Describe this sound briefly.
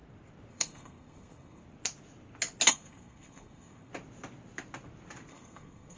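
Scissors snipping through a black spider-web decoration.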